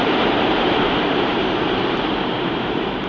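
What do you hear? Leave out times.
New York City subway train running on a far track through an underground station, its steady rushing rail noise fading away as it moves off.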